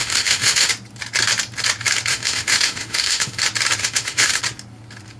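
A magnetized GAN Air SM 3x3 speedcube being turned fast by hand, a rapid run of crisp plastic clicks and clacks that stops about four and a half seconds in.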